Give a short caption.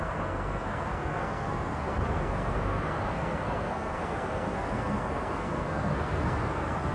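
Aerial firework shells bursting over a continuous low rumble of booms.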